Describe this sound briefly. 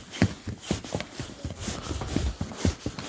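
Horses' hooves clopping on a dirt forest trail at a walk, an irregular run of footfalls.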